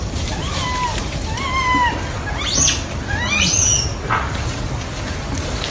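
Baby macaque calling: two short coo calls about a second and two seconds in, then two shriller calls sweeping upward near three and four seconds.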